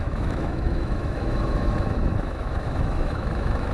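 Motorcycle running steadily while riding along, with a continuous rumble of engine and road noise.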